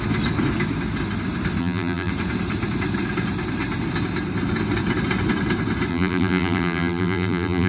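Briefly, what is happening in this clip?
Caterpillar D5R2 XL bulldozers working, their diesel engines and crawler tracks running steadily under load.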